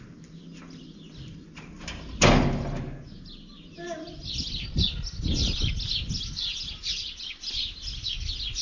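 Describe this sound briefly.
Many small birds chirping continuously in the trees, a dense run of quick high chirps.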